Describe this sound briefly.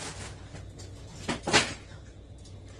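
A lump of homemade butter being squeezed and rinsed by hand in a metal bowl of water, making a few short sloshing noises.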